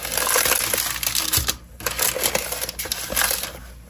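Clear plastic packaging crinkling as a plastic-wrapped bundle of stationery is pulled out of a pouch and handled. It comes in two stretches with a brief pause between and dies away near the end.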